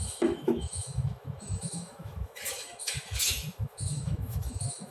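Steel spoon clinking and scraping on a ceramic plate as cornflour is spooned onto mashed potato and paneer, with a sharp clink about half a second in and a louder scrape about three seconds in. A faint high chirp repeats about every 0.7 seconds in the background.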